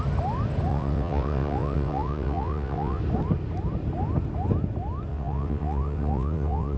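Boeing 737 jet engines rumbling steadily as the airliner climbs away after takeoff. Over it a short rising chirp repeats about three times a second, pausing briefly near the start.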